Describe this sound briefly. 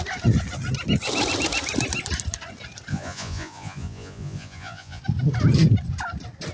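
Domestic pigeons cooing.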